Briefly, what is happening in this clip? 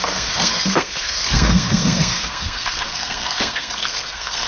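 Pork shoulder searing in hot oil in an enameled cast-iron Dutch oven over high heat.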